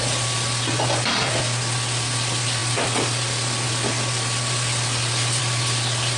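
A few knocks and taps of a knife and hands working on a cutting board while slicing skin-on red sea bream, the loudest knock about a second in and two quick taps a couple of seconds later, over a steady low hum.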